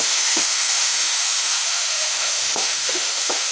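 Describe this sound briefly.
Diced beans, potato and carrot sizzling as they sauté in oil in a nonstick pan, stirred with a wooden spatula that scrapes and taps against the pan.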